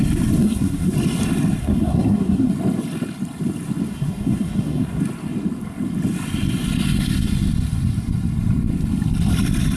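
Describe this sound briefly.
Low, steady rumble of a large container ship under way, passing close by.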